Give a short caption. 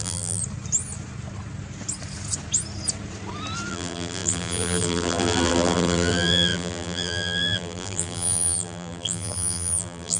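Repeated short, high chirping calls, some rising and some arched whistles, over a steady low hum.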